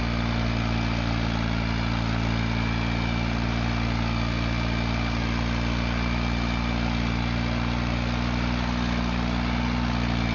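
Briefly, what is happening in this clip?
Farmtrac tractor's diesel engine running steadily at an even speed, with a faint steady high whine above it.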